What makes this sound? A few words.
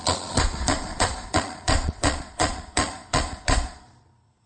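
cordless drill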